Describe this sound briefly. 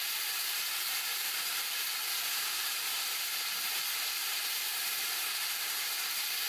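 Steam locomotive SECR C Class 0-6-0 No. 592 standing with steam up, giving a loud, steady hiss of escaping steam.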